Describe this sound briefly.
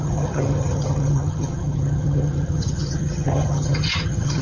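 Steady low background rumble.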